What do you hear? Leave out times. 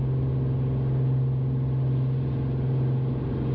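Single-engine light airplane's piston engine and propeller at takeoff power, a loud, steady drone heard inside the cockpit through the takeoff roll, lift-off and initial climb.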